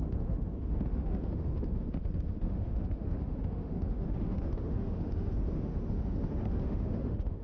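Heavy wind buffeting the microphone on an open jet boat running at speed, over the steady rush of the boat's engine and water, with a brief dip in level near the end.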